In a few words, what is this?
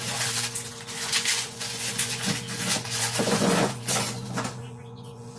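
packaging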